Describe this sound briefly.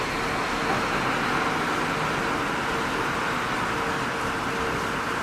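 Steady running noise of a train at a railway station.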